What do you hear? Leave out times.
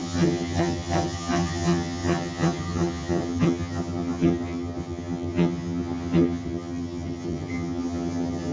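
GWR 1500-class pannier tank steam locomotive starting a train.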